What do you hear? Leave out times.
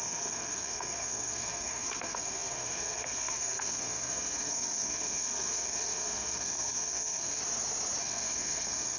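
Steady, high-pitched chorus of insects that runs on without a break.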